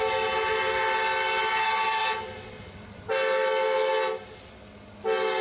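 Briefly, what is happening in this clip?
Diesel locomotive air horn on Norfolk Southern heritage unit 1074 sounding a chord of several tones for a grade crossing.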